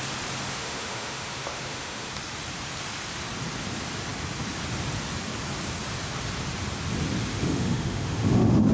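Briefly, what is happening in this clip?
Thunderstorm: steady rain hiss.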